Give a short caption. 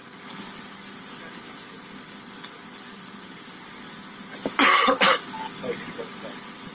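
A person coughing.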